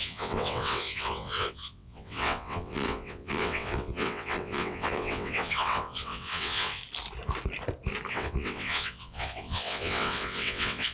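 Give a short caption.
A person biting and chewing honey-glazed fried chicken, a steady stream of crackling crunches from the crisp crust.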